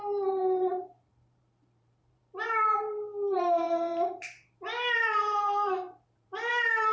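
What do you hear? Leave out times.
Domestic tabby-and-white cat yowling in protest as a spot-on flea treatment is applied to the back of its neck.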